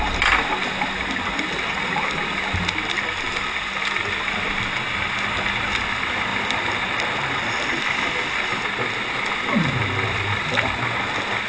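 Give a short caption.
Steady underwater noise heard from a diver's camera.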